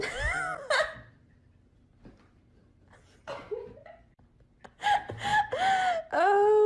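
A woman laughing in short, high-pitched bursts. There are two brief ones near the start and a near-continuous run from about 4.5 seconds in.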